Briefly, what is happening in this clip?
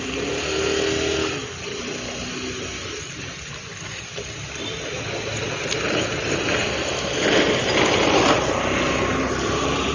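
A motor vehicle engine running close by.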